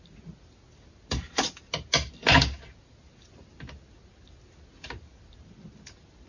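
A quick cluster of clicks and taps about one and a half seconds in, then a few faint ticks: hands handling a small paper bow and tools on a cutting mat.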